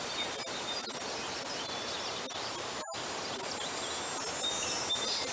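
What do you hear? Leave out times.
Outdoor nature ambience: a steady high insect drone over a soft hiss, with short chirps scattered through.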